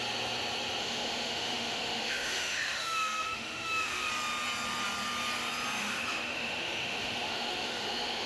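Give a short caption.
Portable table saw running continuously as it rips wooden fence pickets into strips.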